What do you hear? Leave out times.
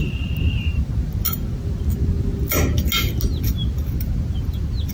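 Palette knife working thick acrylic paint over a metal saw blade: scattered light clicks and taps.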